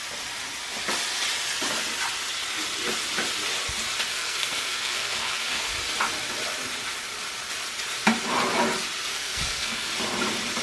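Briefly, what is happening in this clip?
Ground beef and tomato frying in a skillet on a gas burner: a steady sizzle, with a few sharp clicks of a utensil against the pan.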